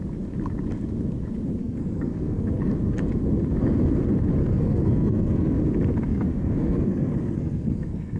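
Mountain bike rolling down a loose gravel trail, heard through a mounted action camera: a low rumble of tyres on stones and wind on the microphone. It swells to its loudest about halfway through and eases near the end, with a few sharp ticks.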